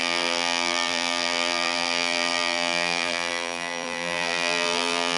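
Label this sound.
pipe threader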